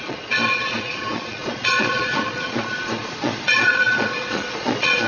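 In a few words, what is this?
steam locomotive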